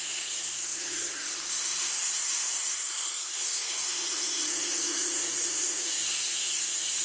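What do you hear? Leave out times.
Electric angle grinder with an abrasive disc, used as a sander on a small PVC pipe elbow, running loudly with a high hiss.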